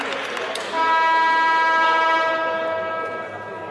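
Arena end-of-half horn: a steady, pitched blast that starts abruptly about a second in and fades away over about two and a half seconds. It signals the end of the first half of a handball match.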